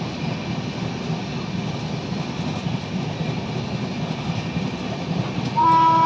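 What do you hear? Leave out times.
Rajdhani Express coach running along the track, a steady low rumble from the train.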